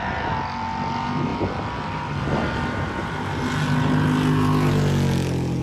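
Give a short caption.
A race car's engine running hard on a drag strip pass.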